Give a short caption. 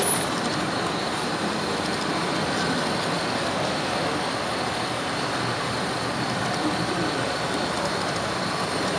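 Model train running along its track, a steady rolling and motor rush heard from on board.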